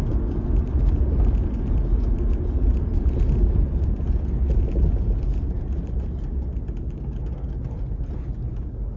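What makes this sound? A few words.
car interior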